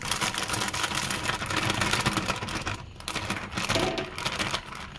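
Plastic fish bag crinkling as it is handled in the aquarium water: a dense, rapid crackle, strongest for the first three seconds, with a short break and a second burst about four seconds in before it fades.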